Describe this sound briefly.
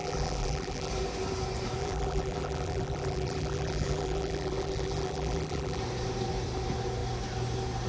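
Steady city street noise: a continuous engine-like drone with several held tones and no change in pitch, with a few faint ticks.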